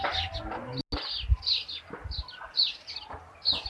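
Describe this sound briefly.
Wild birds calling in the trees.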